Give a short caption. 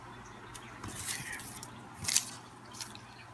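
Paper slips being folded and unfolded between fingers.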